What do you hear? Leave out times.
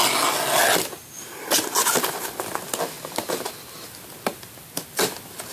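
Cardboard shipping box being opened by hand.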